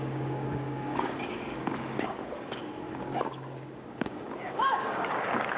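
Tennis rally: five or six sharp racket-on-ball hits about half a second to a second apart, the last one an overhead smash that wins the point. A short shout follows near the end, and the crowd starts cheering and applauding.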